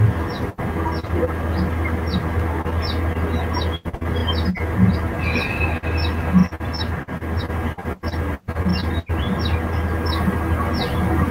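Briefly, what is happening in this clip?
A small bird chirping over and over.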